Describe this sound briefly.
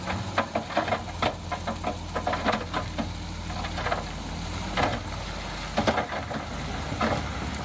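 Heavy dump truck's diesel engine running steadily.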